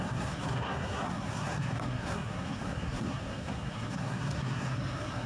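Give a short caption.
Toyota Tacoma pickup engine running steadily at low revs as the truck crawls up a rock slab in very low 254:1 double-low gearing, with a few sharp clicks along the way.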